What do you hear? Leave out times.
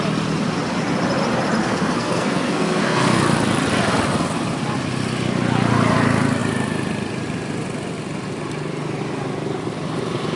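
Motor vehicles passing by, their engine and road noise swelling and fading several times.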